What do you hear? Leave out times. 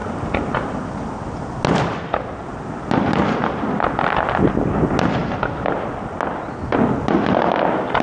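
Aerial fireworks display: many sharp bangs of bursting shells at irregular intervals, each trailing off, over a continuous low rumble of further bursts.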